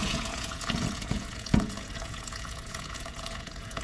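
Shrimp stock pouring from a pot into a plastic colander and splashing through it into the bowl below, a steady liquid stream. A few short knocks sound over the pour, the loudest a little under two seconds in.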